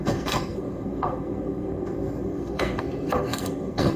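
Chef's knives cutting carrots on plastic cutting boards: irregular sharp clicks and taps, about eight in all and the first the loudest, as the blades slide forward through the carrot and meet the board. The cuts are slicing the rounded sides off a carrot to square it.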